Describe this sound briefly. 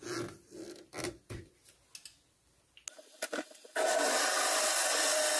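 Wood lathe spinning a small wooden spindle while a hand-held turning tool cuts it.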